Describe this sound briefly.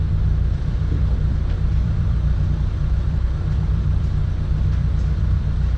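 A steady low mechanical hum.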